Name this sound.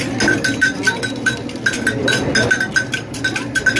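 juice machine bells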